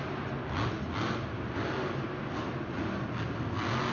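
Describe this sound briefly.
Monster Jam trucks' supercharged engines revving hard, surging and dropping again and again.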